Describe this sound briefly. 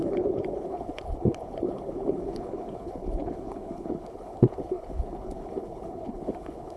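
Muffled underwater water noise, a dull wash that swells and fades, with a few sharp clicks.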